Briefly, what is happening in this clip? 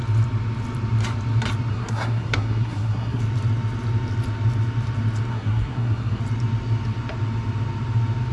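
Sliced onions and bacon frying in a pan, turned with a spatula that scrapes and clicks against it, over a steady low hum.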